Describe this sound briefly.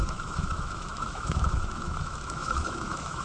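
Wind buffeting the camera microphone in irregular low gusts, with water rushing and gurgling along a sailing dinghy's hull, over a steady high whine.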